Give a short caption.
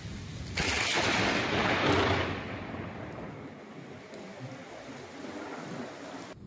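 A thunderstorm: heavy rain with repeated deep rolls of thunder.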